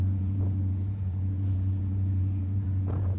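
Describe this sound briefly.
Cruise boat's engine running with a steady low drone, with wind buffeting the microphone in irregular gusts.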